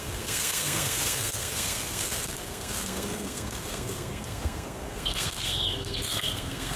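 Dry grass thatch rustling and crackling as it is handled, with a sharp knock just after the start and a few short high chirps about two-thirds of the way through.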